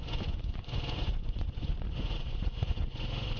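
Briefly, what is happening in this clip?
Classic motorcycle engine running steadily at road speed, mixed with road and wind noise.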